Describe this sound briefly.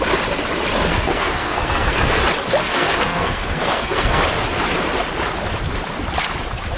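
Water rushing and splashing along the hull of a Beneteau First 40.7 sailboat moving under sail, in irregular surges, with wind buffeting the microphone.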